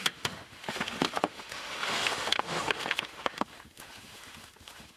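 Raw goat meat pieces tumbling off a steel tray into a large aluminium vessel: a run of knocks and clatter, then a wet rush of sliding meat that is loudest about two seconds in and eases off by about four seconds.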